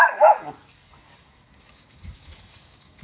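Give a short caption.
American bully puppies barking and yelping.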